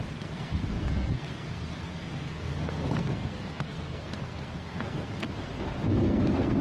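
Outdoor storm noise: a steady hiss of rain with scattered sharp ticks of drops. About six seconds in, a louder low rumble sets in.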